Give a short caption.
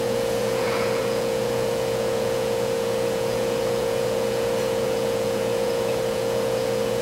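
A steady, unchanging tone at one pitch, with a fainter hum of lower tones beneath it.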